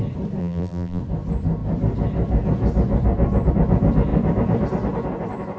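A low rumbling drone with a fast flutter in it, swelling toward the middle and fading out at the end, with a faint high tick about every two seconds.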